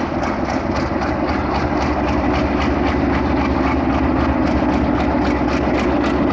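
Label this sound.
diesel locomotive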